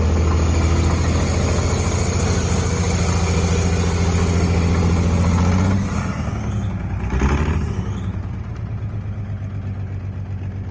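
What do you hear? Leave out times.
Hyster B70 forklift's V6 engine running fast and loud.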